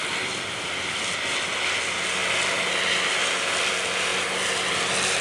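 Tractor's engine and side-mounted grass mower running while mowing, a steady drone that grows slightly louder.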